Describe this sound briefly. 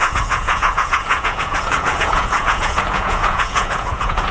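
Saddle-tank steam locomotive working a passenger train, its exhaust beating in a quick, even rhythm over a low rumble of the train on the rails.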